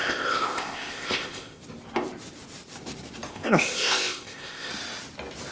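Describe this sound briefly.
A pickup's rear bumper being shifted by hand against the truck.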